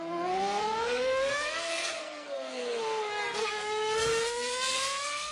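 Car engine revving hard: its pitch climbs, falls away, then climbs again after a sharp click or two about three and a half seconds in.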